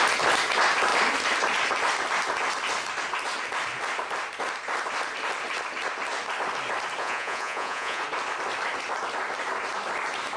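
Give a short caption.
Audience applauding: a few scattered claps.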